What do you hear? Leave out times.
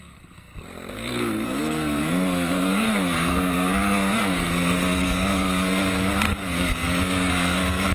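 Honda CRF250R single-cylinder four-stroke dirt-bike engine running hard under constantly varying throttle, with wind rushing over the onboard microphone.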